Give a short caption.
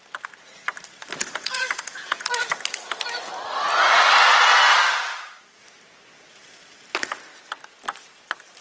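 Table tennis ball clicking off rackets and table through a quick rally.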